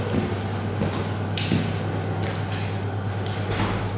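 A steady low hum of room tone, with a few faint footsteps and shuffles on the studio floor.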